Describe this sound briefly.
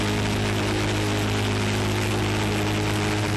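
Bobber motorcycle engine running at a steady pace under way, mixed with wind and road rush.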